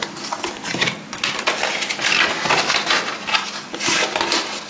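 Paper envelopes rustling and rubbing together as they are shuffled and handled, with many small clicks and taps and a few louder brushes.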